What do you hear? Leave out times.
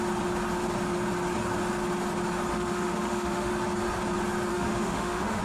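Grove TM1500 truck crane's diesel engine running steadily.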